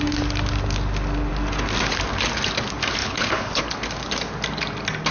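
A metal blade knocking and scraping against the side of a plastic bucket while mixing a liquid paint and mineral mixture, a run of irregular clicks and taps.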